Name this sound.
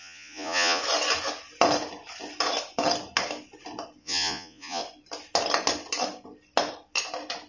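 spatula in pan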